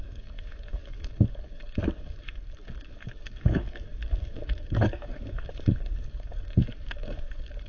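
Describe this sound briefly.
Underwater sound on a coral reef: a steady crackle of sharp clicks over a low rumble of water moving past the camera.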